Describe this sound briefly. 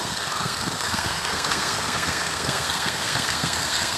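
Outdoor park background noise.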